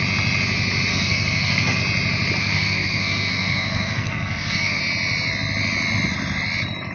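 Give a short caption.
Electric fishing reel motor winding in line under the load of hooked fish: a steady high whine that wavers slightly in pitch as the load changes, over a low steady rumble.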